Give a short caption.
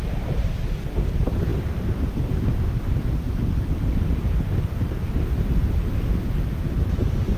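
Strong gusty wind buffeting the microphone: a loud, low rumble that swells and drops with each gust.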